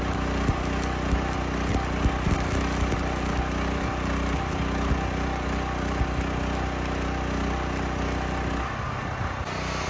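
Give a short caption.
Small engine of an engine-drive welder-generator running steadily under welding load, with the crackling hiss of a stick-welding arc over it and a few sharper pops.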